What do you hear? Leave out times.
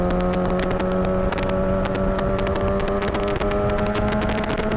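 Kawasaki ZX-6R inline-four engine running under way, heard from the rider's seat.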